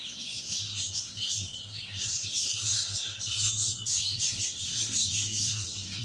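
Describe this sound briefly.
Butter simmering into ghee in a pan, sizzling and crackling with many fast small pops as its water boils off and the milk solids brown.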